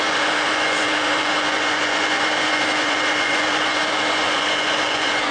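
Handheld electric hairdryer running on high: a steady rush of air with a steady fan-motor whine. Brief hisses of brake-cleaner aerosol are sprayed into its intake, and nothing ignites. The dryer is switched off near the end and its whine falls away.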